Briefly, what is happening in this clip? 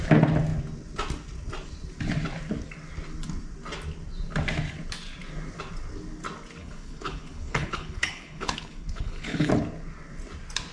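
Whole peeled potatoes dropped one at a time into an aluminium pot of meat broth, giving irregular knocks and clatter against the pot.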